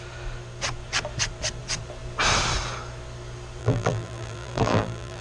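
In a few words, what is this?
circular saw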